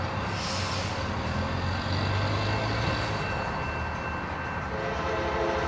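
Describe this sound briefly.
Amtrak Surfliner passenger train approaching, its diesel engine running with a steady low hum.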